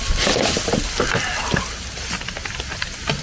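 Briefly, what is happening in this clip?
Metal spoon stirring and knocking in a steel pot of vegetables frying on a camping gas stove, with many short clicks.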